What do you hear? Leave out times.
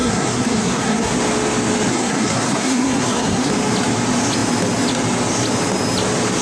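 Elektron flatbed cutting table running as its head punches holes in a film sheet: a steady loud machine drone.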